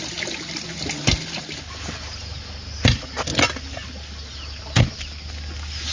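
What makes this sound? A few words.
digging bar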